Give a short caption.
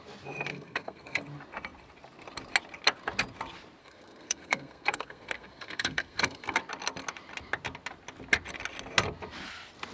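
Irregular clicks, knocks and rattles of gear being handled, with clusters of sharper clanks.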